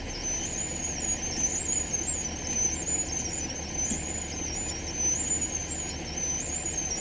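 Hitch-mounted winch running, lowering a boat on a crane hoist, with a high, wavering squeal throughout.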